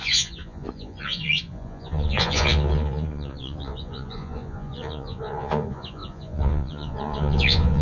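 A flock of budgerigars chirping and chattering in quick short notes as they feed, with a few sudden bursts of wing flapping.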